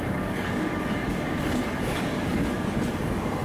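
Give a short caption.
ÖBB Railjet train passing close by.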